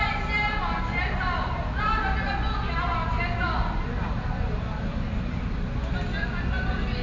Protest marchers prepared to move to other government departments, Sony PCM D50 + Soundman OKM II